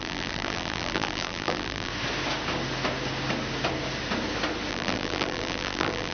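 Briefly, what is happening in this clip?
Automatic bag-packing line running, with a conveyor, a bag-closing sewing head and a Fischbein-Saxon SH1000 heat sealer: a steady machine noise with frequent irregular clicks and knocks.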